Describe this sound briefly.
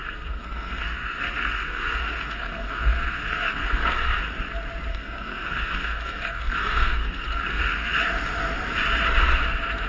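Rush of air over a helmet-mounted camera's microphone and the scraping hiss of edges sliding on firm, hard-packed piste during a downhill run.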